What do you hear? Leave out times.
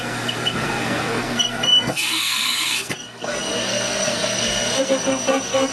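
HAAS TM-1 CNC milling machine running with a steady hum.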